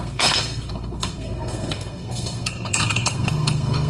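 Hard parts of an angle-grinder chainsaw adapter being handled and fitted by hand: one sharp clatter about half a second in, then small clicks and knocks as the guard is set in place.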